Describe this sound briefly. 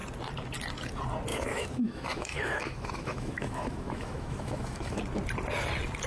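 Close-miked eating: biting into and chewing braised beef and gristle from a marrow bone, with many short wet clicks and smacks from the mouth.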